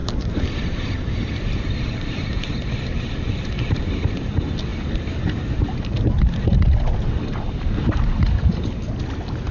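Wind buffeting the microphone in a steady low rumble, with a few sharp knocks and bumps from about three and a half seconds in, the loudest cluster a little before the middle of the second half.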